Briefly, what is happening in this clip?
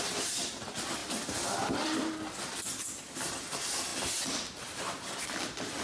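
Hands rummaging inside a cardboard shipping box: irregular rustling and crinkling of packing material against the cardboard as an item is dug out.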